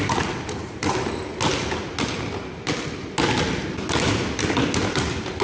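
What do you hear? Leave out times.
Several basketballs dribbled on a hardwood gym floor.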